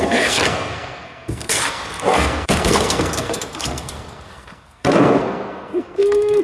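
Hammer and pry bar working at the lid of a plywood shipping crate: a run of sharp knocks, cracks and creaks of wood and nails, with the loudest crack about three-quarters of the way through.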